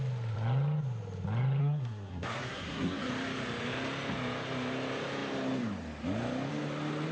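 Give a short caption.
Off-road competition buggy's engine revving hard under load, its pitch swinging up and down again and again as the tyres spin and claw through mud.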